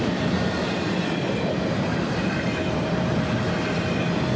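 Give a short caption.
Double-stack intermodal freight train passing close by: a steady, loud rolling noise of steel wheels on the rails, with thin squealing tones from the wheels coming and going.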